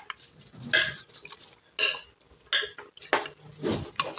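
Metal spoon stirring a thick stew of beef ribs and vegetables in an aluminium pressure cooker pot, scraping and clinking against the pot about once a second.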